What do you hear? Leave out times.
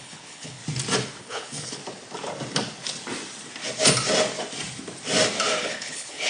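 Heavy electrical cable being fed through a breaker panel and a drywall opening, with irregular rubbing, scraping and light knocks against the panel and wall.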